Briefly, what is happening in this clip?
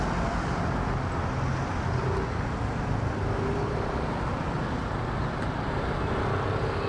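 Steady road traffic noise from vehicles passing on a busy street.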